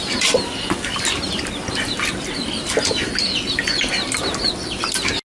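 Many small birds chirping in quick, short calls, with a few sharp knocks as pieces of raw mutton are dropped into an aluminium pot. The sound cuts off abruptly near the end.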